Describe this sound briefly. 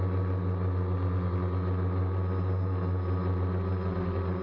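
DJI Phantom quadcopter's propellers and motors humming steadily while it hovers, loud and close on its onboard camera.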